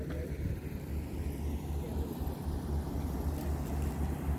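Wind buffeting the microphone: a loud, uneven low rumble that surges and dips.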